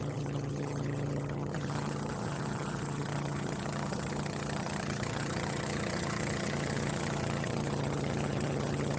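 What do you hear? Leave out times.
Two Soundstream XXX 15-inch subwoofers playing a steady 30 Hz test tone at high power at a 1 ohm load, heard inside a sealed truck cab as a loud drone of stacked overtones.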